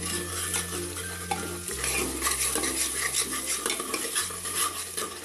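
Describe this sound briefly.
Steel ladle stirring and scraping through masala frying in an aluminium pressure cooker, with a hiss of sizzling and repeated clinks of metal against the pot.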